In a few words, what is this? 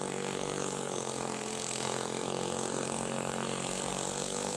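tractor engine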